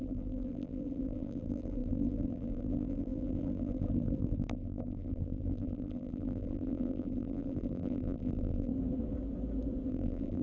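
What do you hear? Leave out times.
Steady low rumble and hum of a bicycle on the move.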